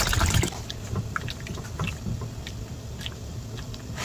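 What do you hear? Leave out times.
Kitchen food preparation: a quick, even run of knife chops on a cutting board.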